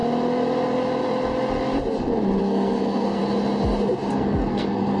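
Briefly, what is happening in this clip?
Turbocharged 2JZ-GTE straight-six in a Lexus IS200 pulling hard under acceleration, heard from inside the cabin.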